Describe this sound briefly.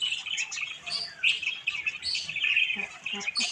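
Small birds chirping and peeping continuously: many short, high calls that overlap one another.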